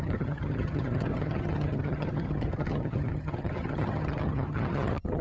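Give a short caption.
Wind buffeting the microphone on a motor scooter riding at road speed, with the RKS Newlight 125 Pro's engine and road noise underneath.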